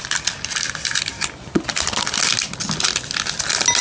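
Stirring a drink in a glass: an irregular run of crackling clicks, sparse at first and busier from about two seconds in.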